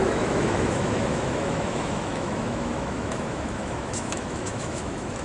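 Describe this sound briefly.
City road traffic.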